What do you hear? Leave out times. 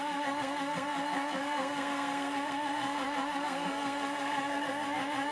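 BlendyGo 3 portable blender's motor running steadily, blending milk and fruit into a drink: a continuous whine whose pitch wobbles slightly.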